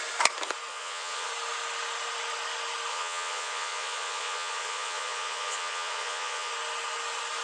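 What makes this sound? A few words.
machine hum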